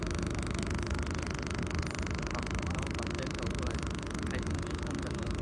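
200 W mold laser welding machine running while it welds a stainless steel tube: a steady low machine hum under an even hiss. The hiss cuts off suddenly near the end, as the weld stops.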